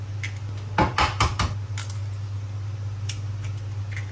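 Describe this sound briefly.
Low steady hum from an induction hob under a small frying pan.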